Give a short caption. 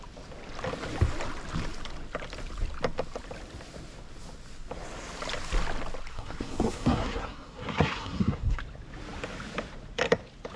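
Stand-up paddleboard being dragged up a grassy riverbank: tall grass swishing and scraping along the plastic hull in uneven pulls, with a few sharp knocks from the board and its gear.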